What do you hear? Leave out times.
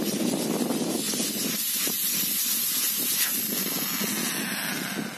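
Compressed air hissing steadily out of an HDPE compressor air hose as it is sawn through with a hacksaw blade, the line still holding pressure.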